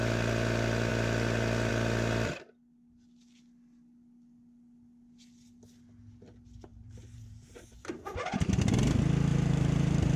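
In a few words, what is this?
riding mower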